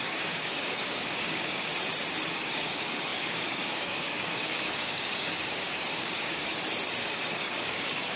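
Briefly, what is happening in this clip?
Guangzhou Nova shrink wrapper, rated at 60 packs a minute, running: a loud, steady hiss with no distinct rhythm or clicks.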